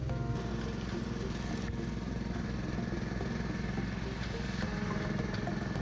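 Small engine of a go-kart-style ride car running steadily as the car drives along.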